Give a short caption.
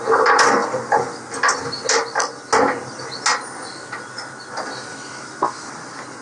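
Metal-on-metal clicks, knocks and scraping as a thin steel RTD temperature probe is worked into its hole in a pellet grill's steel barrel wall.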